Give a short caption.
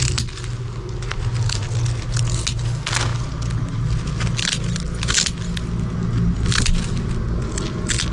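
Hand-held metal nippers snapping small chunks off a hard white block.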